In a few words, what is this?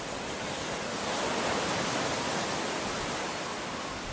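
ocean waves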